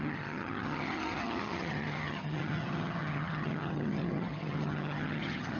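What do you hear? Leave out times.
MX2 motocross bike engines revving hard through corners and straights. The engine pitch rises and falls over and over as riders shift and get on and off the throttle, with one bike after another passing close by.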